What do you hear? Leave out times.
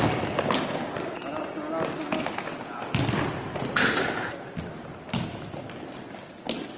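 Indoor futsal play on a hardwood gym floor: the ball being kicked and thudding, sneakers squeaking in short high chirps, and a constant din of indistinct shouting voices from players and spectators, echoing in the gym.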